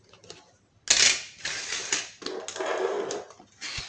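Tools, a cut rubber gasket and stiff plastic sheets being handled and picked up off a tiled floor: a sudden clatter about a second in, then rustling and scraping, with a short knock near the end.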